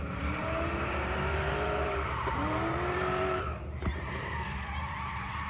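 A drifting car's tyres screeching in a long continuous slide, with its engine revving in two rising pulls during the first four seconds.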